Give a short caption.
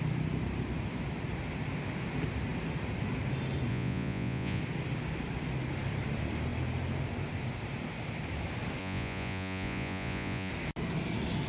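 Busy road traffic on wet asphalt: motorbike, car and bus engines running steadily, with tyres hissing on the wet road.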